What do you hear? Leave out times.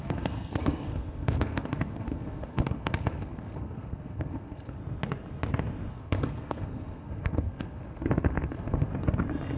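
Fireworks display bursting.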